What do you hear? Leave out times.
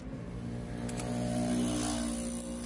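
A motor vehicle passing close by on the road over steady traffic rumble.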